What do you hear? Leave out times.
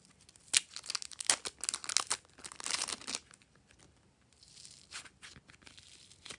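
Hands squeezing, stretching and pulling apart floam, a sticky slime packed with tiny foam beads, making crisp crackles and sticky tearing sounds in irregular bursts.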